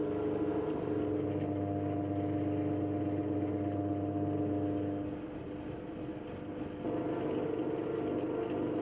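Drill press motor running steadily, spinning a mixing paddle in a bucket of liquid; the sound drops for about two seconds a little past halfway, then comes back.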